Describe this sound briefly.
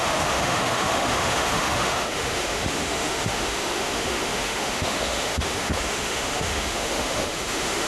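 Mountain stream rushing over granite cascades and a small waterfall: a steady rush of water that changes abruptly in level a few times. A few faint sharp ticks sound over it.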